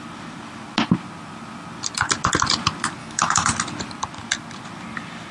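Typing on a computer keyboard: two sharp key clicks about a second in, then two quick runs of keystrokes, and one last keystroke a little later.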